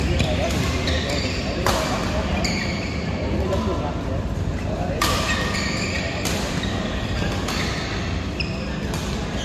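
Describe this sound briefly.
Badminton rackets hitting a shuttlecock during a doubles rally in a large indoor hall.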